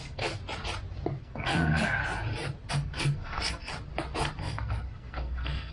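Knife cutting through the top of a sealed plastic retort food pouch, a quick run of short strokes, about three a second, with one longer cut around one and a half seconds in.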